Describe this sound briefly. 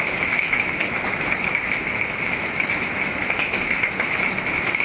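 Heavy rain mixed with dime- to quarter-sized hail pelting a wooden deck: a dense, steady patter of countless small hits.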